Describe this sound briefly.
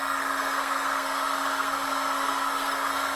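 Electric heat gun running steadily, its fan blowing a constant rush over a steady low hum, warming a tin of paste wax to soften it.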